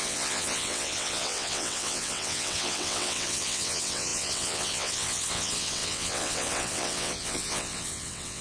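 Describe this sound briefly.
Pressure-washer jet spraying water onto a car's bonnet and windscreen.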